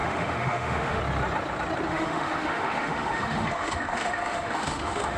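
Indo Farm tractor's diesel engine running with a front loader/dozer fitted; its steady low note changes about one and a half seconds in.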